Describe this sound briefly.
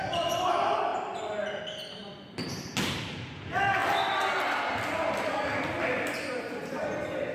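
Players' shouts and calls mixed with sharp slaps of a volleyball being hit and bouncing on the hardwood floor, echoing in a large gymnasium.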